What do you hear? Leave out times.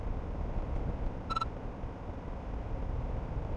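Car driving on a narrow, rough mountain road, heard from inside: a steady low engine and road rumble.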